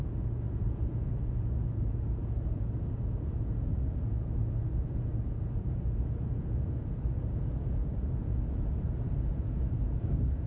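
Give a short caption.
Steady rumble of a car driving at highway speed, heard from inside the cabin: engine and road noise, low and even throughout.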